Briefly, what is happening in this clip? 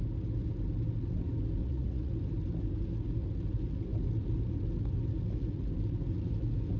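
Steady low rumble of a car driving on a wet road, heard from inside the cabin.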